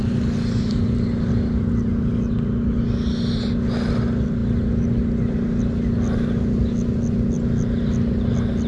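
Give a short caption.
A steady motor hum at a constant pitch.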